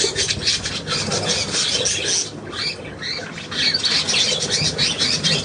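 A flock of budgerigars chattering: many fast, scratchy chirps and warbles overlapping, thinning briefly about two and a half seconds in.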